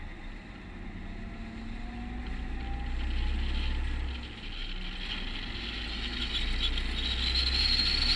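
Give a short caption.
Volvo FH16 700 truck's 16-litre straight-six engine pulling away and gathering speed: a low steady rumble.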